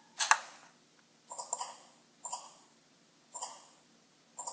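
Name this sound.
computer mouse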